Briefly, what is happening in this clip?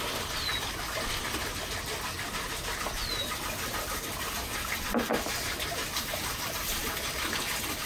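Hands rubbing a wet spice marinade over a whole raw lamb, a soft wet rubbing broken by a few sharp knocks.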